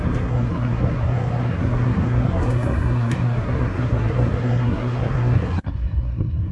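A steady low hum with a hiss of noise over it, broken by a sudden dropout about five and a half seconds in.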